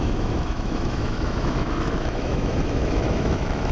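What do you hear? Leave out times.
Harley-Davidson Sportster V-twin engine pulling along the road at speed with steady wind rush. It rises in pitch a couple of times as the bike accelerates.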